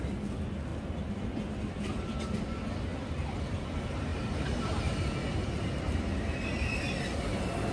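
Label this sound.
train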